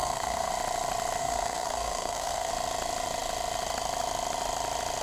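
Small battery-powered air compressor running steadily with a constant whine, pumping up the air supply of a homemade pneumatic rifle.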